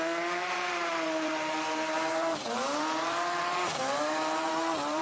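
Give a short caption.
Snowmobile engine running at high revs as the sled climbs a steep snow chute. The pitch dips and comes back up a few times as the throttle is eased and reopened.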